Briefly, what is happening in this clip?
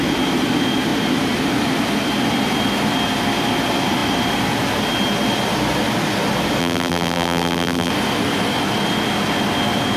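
Steady machine noise of a Kest ENG LPRO-B412-6000 reverse osmosis water unit running: its vertical multistage high-pressure pump and motor give an even hum with a thin, steady high whine above it.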